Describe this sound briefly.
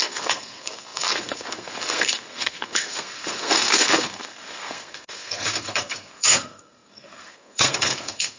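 Irregular clinks, clicks and knocks of things being handled, a few louder than the rest.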